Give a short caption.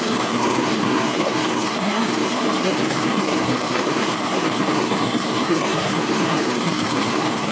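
Kaman K-MAX intermeshing-rotor helicopter running steadily on the ground, its turbine engine and two rotors turning.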